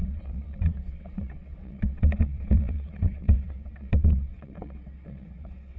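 Choppy river water slapping against the hull of a moored floating clubhouse: irregular dull knocks and splashes, several a second, easing off for a stretch near the end.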